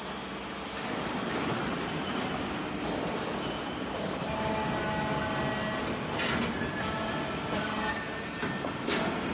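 Hydraulic metal-chip briquetting press running, its power unit giving a steady mechanical hum with a few faint steady tones. Two sharp clanks sound, about six seconds in and just before the end.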